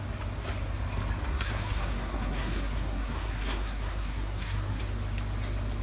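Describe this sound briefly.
Waterbus engine running with a steady low drone as the boat pulls away from the landing stage and moves out onto the canal.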